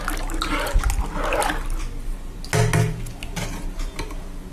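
Metal spoon stirring thin milk batter in a steel pot, the liquid swishing and sloshing softly, with one sharp knock a little before three seconds in.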